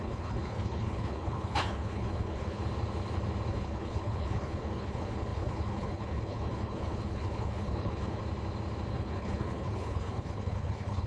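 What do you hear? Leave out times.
Caterpillar C13 diesel engine of a NABI 40-foot transit bus, heard from the rear seats.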